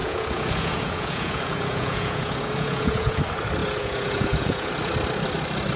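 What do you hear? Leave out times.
Diesel tractor engine running steadily under load while it pulls a disc plough through deep water, its pitch drifting slowly up and down.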